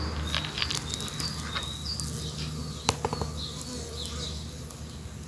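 Bumblebee buzzing with a low, steady hum that fades somewhat, while a small bird gives short high chirps over and over, with a couple of sharp clicks.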